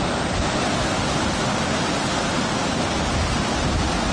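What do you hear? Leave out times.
Steady rushing of river whitewater breaking over a standing wave in fast rapids, with a few brief low thumps.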